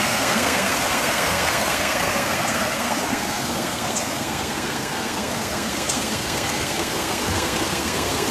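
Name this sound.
stream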